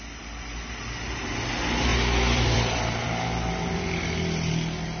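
Motor vehicles passing on a rain-wet road: tyres hiss through the water as a truck goes by close, rising to loudest about two and a half seconds in, with a low engine drone that carries on as a minibus and motorcycle come along.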